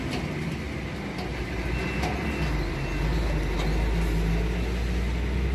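Heavy diesel truck towing a drawbar trailer, passing slowly close by with its engine running in a steady low drone.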